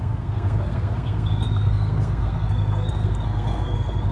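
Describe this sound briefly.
Komatsu mini bulldozer's diesel engine running steadily under load with a low hum as it pushes soil. Faint clicks and thin high squeaks sound above it.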